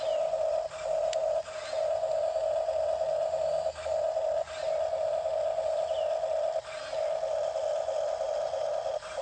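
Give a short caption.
Huina RC toy bulldozer's electric track drive whining at one steady pitch while it crawls up onto a trailer. The whine drops out briefly a dozen or so times at uneven intervals, with light clicks and clatter from the tracks.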